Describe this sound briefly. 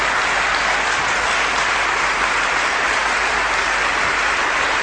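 Audience applauding: dense, steady clapping from a large crowd that keeps going without a break.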